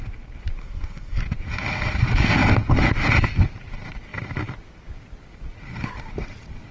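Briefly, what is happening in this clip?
Handling noise close to the microphone as a hand brushes and bumps the camera.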